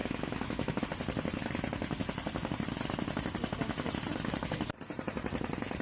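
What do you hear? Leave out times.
Boat engine running steadily, a rapid, even low pulsing.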